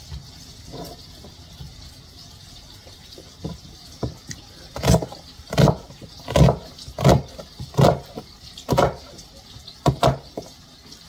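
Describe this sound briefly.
Chef's knife cutting through an onion onto a cutting board: a few faint taps.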